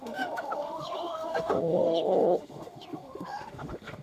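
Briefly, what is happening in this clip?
A flock of backyard hens clucking while feeding.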